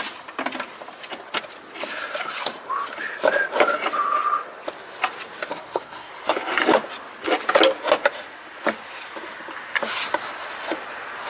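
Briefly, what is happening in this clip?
Irregular clicks, taps and scraping of hose-clamp pliers on a stiff spring clamp and gloved hands on rubber coolant hoses as the clamp is worked open.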